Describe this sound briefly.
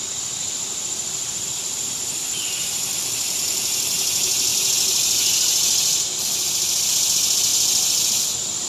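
Steady high-pitched insect chorus.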